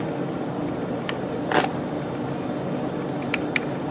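Steady low background hum with a few faint, brief crinkles from a plastic tortilla package being handled.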